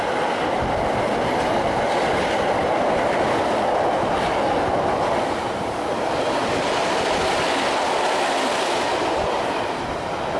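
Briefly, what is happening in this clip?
Electric-hauled intermodal freight train passing close at speed.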